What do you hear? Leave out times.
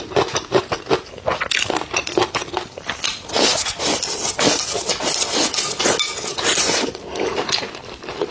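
Close-miked eating: a person chewing a mouthful with wet mouth sounds and crunches, while wooden chopsticks click and scrape irregularly against a ceramic bowl.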